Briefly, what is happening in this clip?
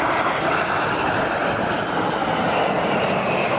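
Jet engines of a heavy Airbus airliner passing close on short final.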